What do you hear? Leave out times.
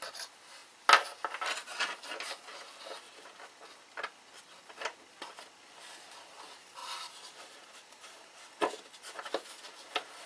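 Scattered clicks, taps and rubbing from hands and small hand tools working in a balsa model airplane wing frame.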